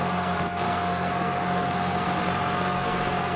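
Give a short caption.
Deutz-Fahr Agromaxx 45 2WD tractor's diesel engine running steadily under load while pulling a nine-tine cultivator through dry soil, with a steady whine above the engine note.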